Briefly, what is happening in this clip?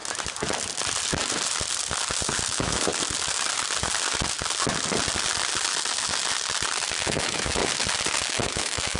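Several ground fireworks going off at once, a dense, continuous crackle of rapid pops that never lets up.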